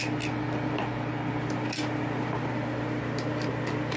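A screwdriver working the terminal screw of a plastic push-button doorbell switch, making a few faint clicks in the first two seconds. A steady low hum runs underneath.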